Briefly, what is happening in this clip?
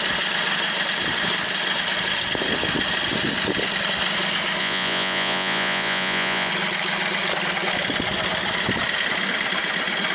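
Tohatsu 5 hp two-stroke outboard motor running steadily in a test barrel, its propeller churning the water to foam.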